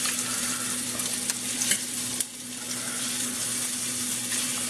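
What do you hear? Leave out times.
Cornstarch-coated chicken pieces sizzling in hot oil in a stainless steel skillet as they are laid in with metal tongs, with a few sharp clicks of the tongs against the pan. The sizzle is gentle because the pan is not quite hot enough, which the cook admits it could have been a little hotter.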